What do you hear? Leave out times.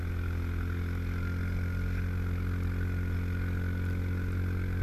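Yamaha Rhino 700 side-by-side on Camoplast Tatou 4S tracks, its single-cylinder engine running at a steady pace through snow.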